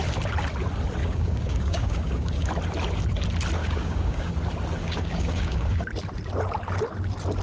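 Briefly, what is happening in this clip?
Wind buffeting the microphone over water lapping and splashing against the hull of a small sailing dinghy under way.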